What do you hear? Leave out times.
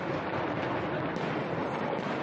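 Fireworks display: a dense, continuous barrage of rapid crackling bursts, loud and unbroken.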